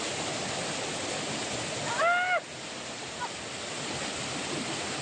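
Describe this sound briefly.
Steady rush of flowing river water.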